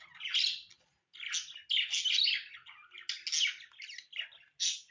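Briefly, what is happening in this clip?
Caged small parrots, a cockatiel and a budgie, chirping and squawking in many short high calls.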